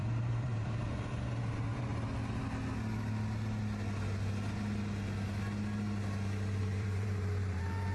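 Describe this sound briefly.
Heavy diesel truck engine pulling a train of loaded sugarcane trailers: a loud, steady low drone under load.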